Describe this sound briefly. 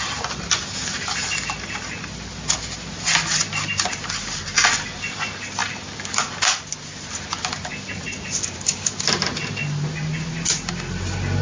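Hands rustling and unfolding paper and cardboard packaging, with scattered light clicks and taps, while a smartwatch and its rubber sport band are taken out of their paper holders.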